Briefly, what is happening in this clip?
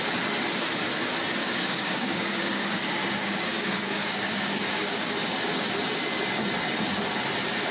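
Electric floor cleaning machine running steadily, its scrubbing pad working across a terrazzo floor.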